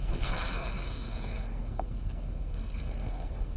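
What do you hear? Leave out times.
Baitcasting reel on a cast: a sharp click.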